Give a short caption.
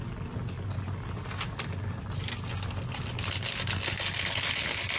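Chicken adobo boiling in a pan: a steady bubbling simmer.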